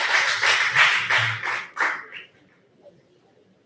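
Audience applauding, fading out about two seconds in.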